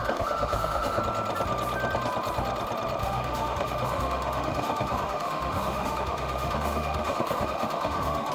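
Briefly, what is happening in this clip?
Electric domestic sewing machine running steadily at speed, stitching a seam through bulky layers of fabric.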